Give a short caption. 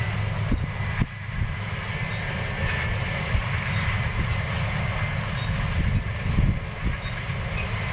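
Case IH 8010 combine harvester working through standing barley: a steady drone of the engine and threshing machinery, with a thin, steady high whine over it.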